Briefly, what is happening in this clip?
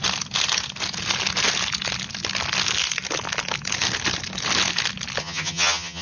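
Thin clear plastic packaging crinkling and rustling as it is cut open with scissors and pulled off the parts of a Beyblade spinning top.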